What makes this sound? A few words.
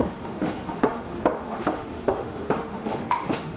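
train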